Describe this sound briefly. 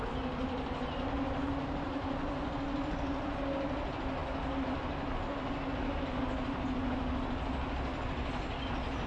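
Steady rumble of passing traffic.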